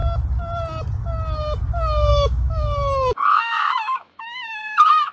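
Porcupine whining: a quick run of about eight short cries, each sliding down in pitch and growing a little longer, over a low rumble. About three seconds in, the rumble stops and higher, wavering whines follow, the loudest near the end.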